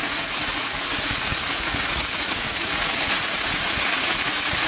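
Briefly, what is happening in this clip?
Automatic MIG welding arcs on a pipe-flange welding line, several torches burning at once with a continuous crackling sizzle. Under it runs a steady low machine hum.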